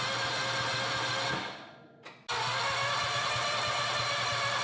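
Predator 670cc V-twin engine being started with its electric starter: a steady mechanical sound that fades away about one and a half seconds in, then comes back abruptly a second later.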